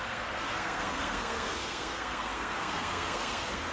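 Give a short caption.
Road traffic: a steady rush of passing cars.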